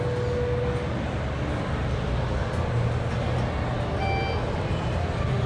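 Schindler glass traction elevator car travelling upward with a steady low hum, and a short high-pitched chime about four seconds in as the car reaches a floor.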